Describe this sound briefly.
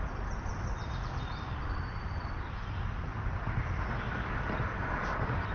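Steady wind noise on the camera microphone.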